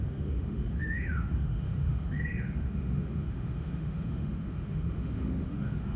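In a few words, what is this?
bird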